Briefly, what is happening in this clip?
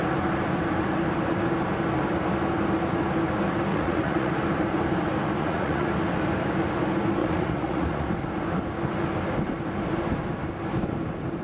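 Boeing 747-400 jet engines running at taxi power.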